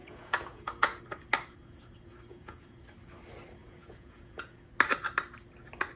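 Small sharp clicks and taps of a hand screwdriver and screw hardware against a Kydex holster shell as a belt clip is screwed on. There are several clicks in the first second and a half, then a quiet stretch, then another quick cluster about five seconds in.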